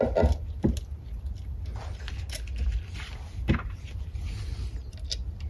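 Small clicks and knocks of an alternator's rear cover, screws and washers being handled and fitted by hand. Two sharp clicks about half a second in are the loudest, with another near four seconds and lighter taps between.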